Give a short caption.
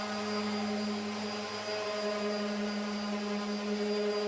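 DeWalt 5-inch orbital palm sander running with 220-grit paper on wood, a steady motor hum that swells and eases slightly as it is worked across the surface.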